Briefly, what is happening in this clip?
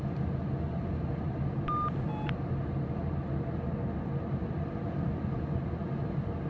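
Steady low cabin roar of an Airbus A321 at cruise altitude, from engine and airflow noise.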